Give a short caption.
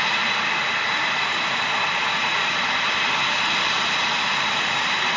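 F-22 Raptor's twin Pratt & Whitney F119 turbofan engines idling: a steady rush of jet noise with a high-pitched whine over it.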